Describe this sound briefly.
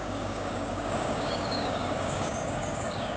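MTU diesel engine of a Class 43 HST power car running steadily as the train moves slowly along the platform.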